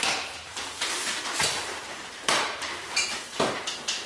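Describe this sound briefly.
A two-handed machete of pattern-welded (Damascus) high-carbon steel chopping into the trunk and branches of a small conifer tree.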